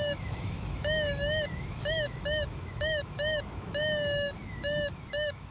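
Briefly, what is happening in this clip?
Minelab Go-Find 66 metal detector sounding its target tone again and again as the coil is swept back and forth over a buried metal target: about a dozen clean, mid-pitched beeps, each rising and falling in pitch, some short and some drawn out.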